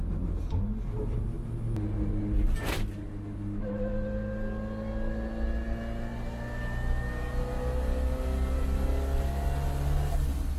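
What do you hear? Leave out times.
Toyota AE86's TRD 2-way limited-slip differential whining inside the cabin as the car picks up speed: an airplane-like whine slowly rising in pitch over the engine's low drone.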